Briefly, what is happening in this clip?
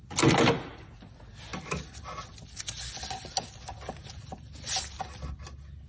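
Small clicks and rattles of parts being handled while a fuel line is fitted into the clips on its bracket.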